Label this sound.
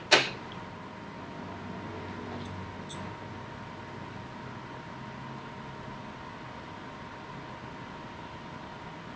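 craft knife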